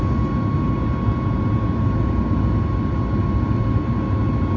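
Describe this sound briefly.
Steady cabin noise of a Boeing 737 MAX in its climb: the low rumble of its CFM LEAP-1B engines and rushing air, with a steady whine running above it.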